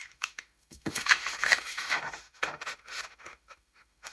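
A couple of light clicks, then a sheet of drawing paper rustling and crinkling as it is handled and held up.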